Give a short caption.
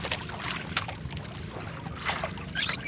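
A gill net being hauled by hand over a small boat's gunwale: frequent short rustles, scrapes and light knocks of net and hands against the hull.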